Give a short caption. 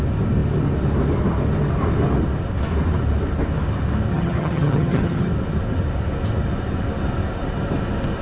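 Electric passenger train running on the rails, heard from on board: a steady rumble of the wheels with a few faint clicks.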